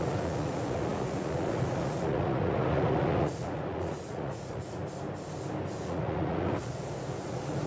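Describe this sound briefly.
Gravity-feed spray gun hissing with compressed air as base coat is sprayed onto a car panel.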